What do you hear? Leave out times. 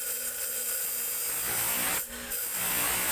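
Grinding wheel running with a steady hum.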